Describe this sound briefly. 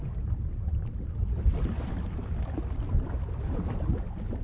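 Wind buffeting the microphone in a steady low rumble over lapping water, with scattered small splashes and ticks.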